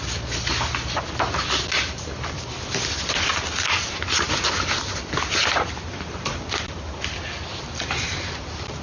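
Paper pages in a ring binder being turned and handled: irregular rustles and crackles with a few sharper clicks, the loudest about one and a half and three and a half seconds in.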